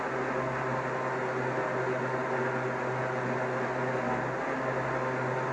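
Electric countertop blender's motor running steadily at constant speed with a low hum, blending green mango juice with sugar to dissolve it.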